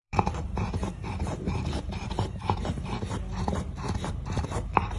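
English bulldog sick with flu breathing noisily through its open mouth, with short snorts and snuffles. The sound drops out briefly under half a second in.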